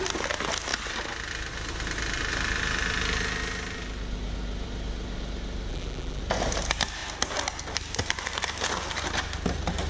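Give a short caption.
Car tyre rolling over and crushing foam food containers and plastic instant-noodle cups, with repeated cracking and crunching over the low hum of the car's engine.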